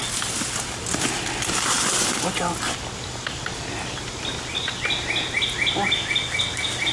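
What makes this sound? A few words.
bird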